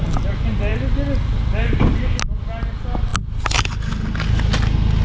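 Indistinct voices of people talking a little way off, over a steady low outdoor rumble, with two sharp clicks a little under a second apart near the middle.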